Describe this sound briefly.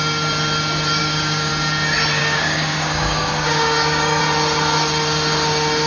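1996 FADAL VMC 4020 CNC mill's spindle running steadily at 10,000 rpm while a 3-flute end mill faces off a metal block at 150 inches a minute, under coolant spray.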